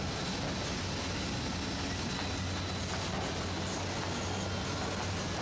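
Motorboat engine droning steadily while under way, over a constant rush of wind and water.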